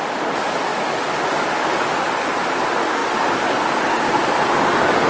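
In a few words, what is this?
river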